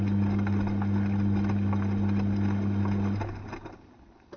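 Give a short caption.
Beko WTG washing machine tumbling a full load of wet laundry during the heating phase of a 90 °C wash: the drum motor hums steadily under the sloshing and swishing of water and clothes, heard from inside the detergent drawer.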